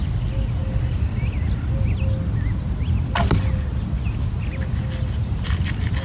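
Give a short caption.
A 60 lb wooden longbow with horn nocks being shot.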